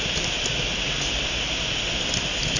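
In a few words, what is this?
computer keyboard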